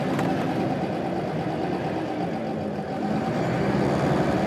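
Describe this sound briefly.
Wright Solar single-deck bus on a Scania chassis, heard from inside the passenger saloon: the diesel engine and drivetrain run under way, their pitch rising and falling as the bus speeds up and changes gear.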